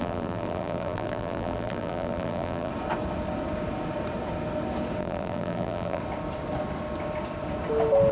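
Steady high insect trill over a faint hum from an approaching Kintetsu electric train. Near the end a short whine rises in steps as the train's traction motors are heard, the loudest sound here.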